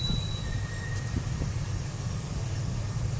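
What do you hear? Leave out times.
A steady low rumble of background noise, with two brief hissy rushes.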